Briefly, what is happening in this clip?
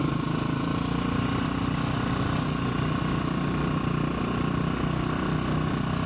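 Motorcycle engine running steadily while riding along, heard from the rider's position.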